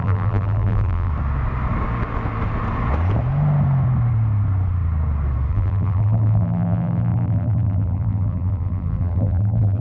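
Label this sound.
car exhaust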